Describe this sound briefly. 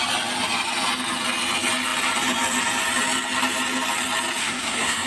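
Shielded metal arc welding with an E6010 electrode: the arc crackles and hisses steadily and without a break while the root pass runs uphill on the pipe.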